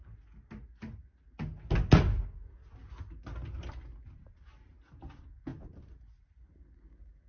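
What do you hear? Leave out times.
A wooden interior door in a mobile home being handled and pushed open: a string of knocks and thumps.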